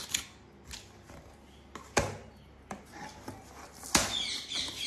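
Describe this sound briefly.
Scissors cutting through packing tape on a cardboard box and the cardboard flaps being pulled open.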